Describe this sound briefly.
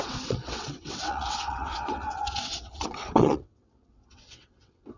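Hands crushing and crumbling soft, powder-coated cement blocks in a tub of loose powder: irregular dry crunching, scraping and powdery crumbling with occasional sharp cracks.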